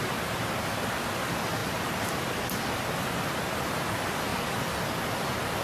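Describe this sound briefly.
Steady rush of water pouring out of a concrete culvert into a ditch.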